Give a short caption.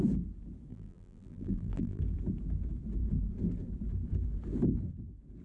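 Wind buffeting the microphone in uneven low rumbles, with scattered knocks and thumps.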